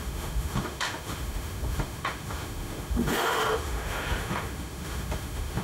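A person breathing hard from exertion during a workout, with one loud breathy exhale a little past halfway, over quiet room tone with a few faint ticks.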